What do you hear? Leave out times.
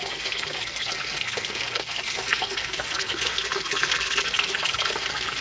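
Water trickling and splashing steadily into a small garden pond.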